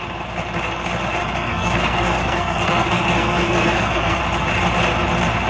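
A steady background hum and hiss, like a small motor or fan running, with no sudden sounds.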